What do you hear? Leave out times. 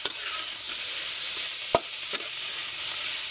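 Spice paste sizzling in an aluminium wok, with a metal ladle scraping and clicking against the pan as it is stirred.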